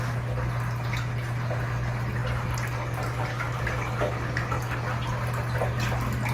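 Water trickling and splashing from an overflow pipe into a partly filled glass aquarium tank, a steady hiss with small drips and splashes, as a gravity-fed sump system begins to flow. A steady low hum runs underneath.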